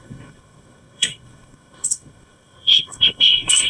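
Scattered light clicks from a computer, picked up by a video-call microphone: single clicks about a second and two seconds in, then a short quick run of clicks near the end.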